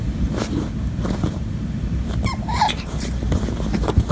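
A puppy gives one short, wavering whine about two and a half seconds in, over a steady low rumble, with a few soft knocks near the end.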